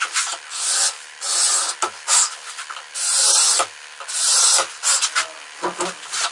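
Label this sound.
table saw sled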